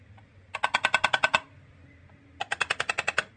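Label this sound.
clicking mechanism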